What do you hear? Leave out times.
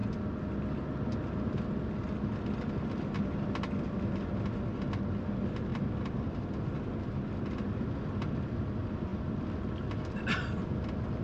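Vehicle on the move, with steady engine hum and road noise and many light ticks and rattles.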